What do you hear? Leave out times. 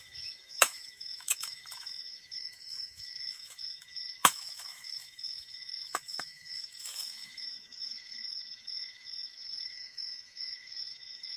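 A steady, rhythmically pulsing insect chorus, trilling at several pitches at once.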